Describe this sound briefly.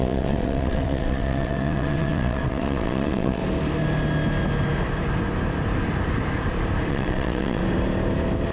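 KTM Duke 200 single-cylinder motorcycle engine running under way.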